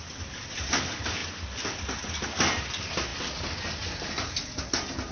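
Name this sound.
footsteps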